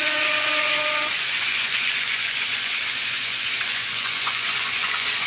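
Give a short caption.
Whole maya-maya (red snapper) frying in hot oil in a nonstick pan.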